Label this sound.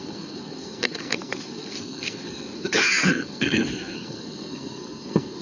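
cough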